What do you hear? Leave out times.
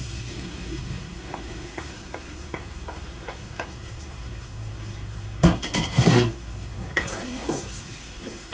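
Chopped onions sizzling in hot olive oil in a metal pot while a wooden spatula stirs them, with frequent short knocks and scrapes of the spatula against the pot.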